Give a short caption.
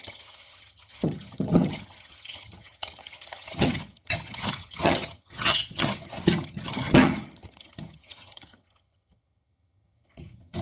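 Slime mixed with kinetic sand squeezed and kneaded by hand, making a dense run of sticky clicks and pops.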